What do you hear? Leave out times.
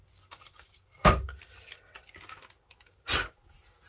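Hand-cranked die-cutting machine being wound back and its acrylic Spellbinders cutting plates and card handled: separate knocks and clicks of plastic, with light rustling between them.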